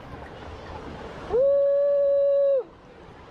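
Water rushing and splashing on a short pool water slide during the ride. About a second in, a loud steady held tone lasts just over a second, gliding up at its start and down at its end, and after it the water sound is quieter.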